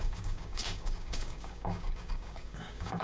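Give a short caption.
Eraser rubbed back and forth on paper to rub out pencil lines.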